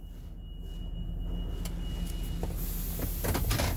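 Car wash water jets spraying under a cargo van, heard from inside the cabin over the van's engine running low; a hiss comes in about two-thirds of the way through, with a few knocks near the end.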